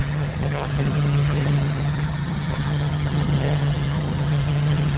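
A steady low mechanical hum, like a distant engine, with wind rumbling on the microphone; a couple of short high sounds in the first second.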